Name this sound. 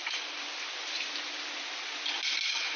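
paella pan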